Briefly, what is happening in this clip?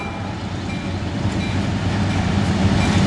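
Multi-chime Nathan air horn on an EMD E8A diesel locomotive blowing three blasts.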